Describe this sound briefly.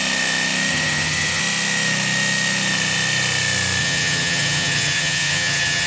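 Electric jigsaw starting up suddenly and cutting lengthwise along a clamped wooden board, the motor running at a steady high whine under the blade's rapid up-and-down strokes.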